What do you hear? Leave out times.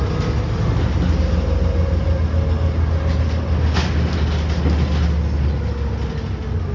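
Bus engine and drivetrain heard from inside the passenger saloon while the bus is under way: a steady low drone with a whine that slowly rises and falls in pitch.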